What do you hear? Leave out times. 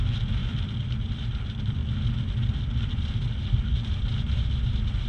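Wind rushing over the microphone at downhill speed, with a steady low rumble of wheels rolling on asphalt.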